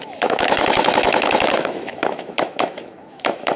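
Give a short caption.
Automatic gunfire: three long bursts of rapid fire.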